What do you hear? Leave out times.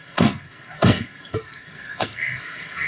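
Butcher's cleaver chopping into a buffalo head on a wooden chopping block.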